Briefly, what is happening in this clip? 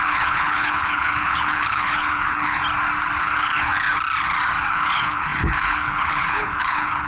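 A large flock of demoiselle cranes calling, many birds at once in a dense, unbroken chorus of overlapping calls.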